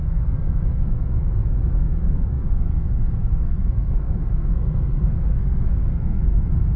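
Steady low rumble of engine and road noise heard inside a Jeep's cabin while it drives along at road speed.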